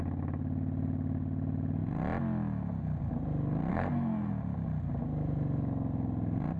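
Kawasaki Vulcan 900's V-twin engine idling through Cobra Speedster swept exhaust pipes. It is blipped twice, with the pitch rising and falling quickly about one and a half and three and a half seconds in, and once more lightly near the end.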